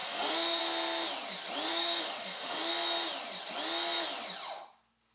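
Small electric pressure washer's motor and pump running in surges while spraying, the pitch rising and falling about once a second, then stopping about four and a half seconds in. The washer will not hold a steady pressure with its stock nozzle, which the owner suspects is a built-in fail-safe, perhaps reacting to back pressure.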